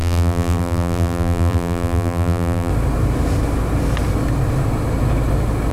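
Steady low hum in the cabin of a 2019 Toyota Corolla LE creeping in reverse: its four-cylinder engine running at idle, with the climate-control fan on. A faint click about three and a half seconds in.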